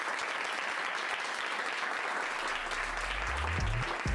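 Audience and panel applauding, a steady dense clapping. A low rising tone comes in about three seconds in, under the applause.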